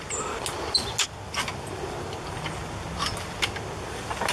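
Scattered light clicks and knocks over soft rustling: footsteps and handling noise of someone at the foot of a steel ladder tree stand, starting up its rungs.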